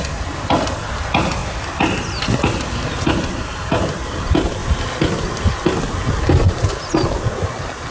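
Footsteps on a concrete walkway at a steady walking pace, about three sharp steps every two seconds, stopping shortly before the end.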